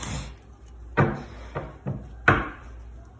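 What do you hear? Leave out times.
Tarot cards being handled and laid down on a cloth-covered table: a string of about seven short taps and knocks.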